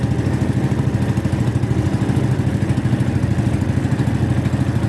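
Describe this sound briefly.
Small engine of a motorized outrigger fishing boat running steadily under way, a constant even drone with no change in speed.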